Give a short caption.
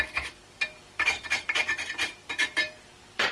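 A cloth and gloved hand scrubbing gummed-up old grease off the grinder's painted cast-iron housing with carb cleaner, in irregular rubbing strokes with brief squeaks. A few sharp knocks come as the part is shifted on the metal tray.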